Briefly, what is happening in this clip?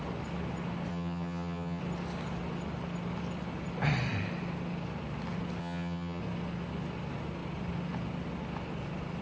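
Steady low hum of a running engine or machine over an even wash of background noise.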